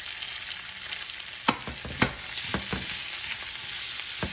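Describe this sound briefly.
Fresh wood ear mushrooms and fried tofu sizzling in oil in a nonstick frying pan as they are added and stirred, with sharp knocks on the pan.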